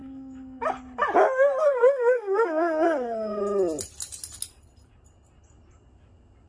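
Huskies howling: a short falling call, a held steady note, then a long wavering howl that slides down in pitch and stops about four seconds in. A brief hiss follows, then only faint background.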